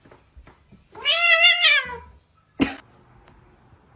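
A domestic cat gives one loud, drawn-out meow about a second in, its pitch rising then falling. A single sharp click follows about a second later.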